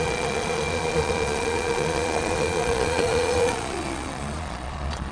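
Forklift truck's motor whining at a steady pitch as it brings up its load. About three and a half seconds in, the whine slides down and dies away as it stops.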